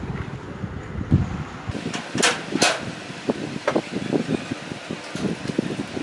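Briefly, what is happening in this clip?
Handling sounds of hands working a white PVC tube and a small wooden block on a table: short knocks and rustles.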